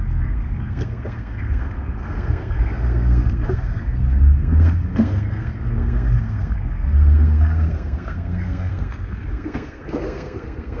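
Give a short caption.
Wind buffeting the microphone in uneven gusts, with Canada geese and their goslings calling now and then.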